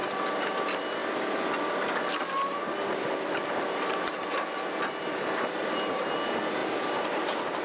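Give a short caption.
Twin-shaft industrial shredder tearing up rubber tyres.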